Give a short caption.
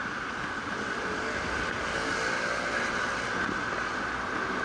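Steady rolling and whining ride noise from something travelling low over paved sidewalk, with a constant narrow whine and a few scattered light clicks.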